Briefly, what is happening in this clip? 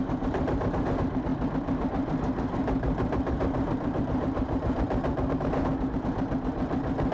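A wooden river boat's engine running steadily, heard from on board, with a constant hum over a low rumble.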